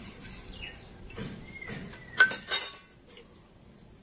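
A small steel bowl clinks twice against a stone grinding slab, about two and a half seconds in, each clink ringing briefly. Before that comes soft scraping as grated coconut is pushed out of the bowl.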